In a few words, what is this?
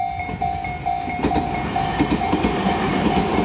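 level crossing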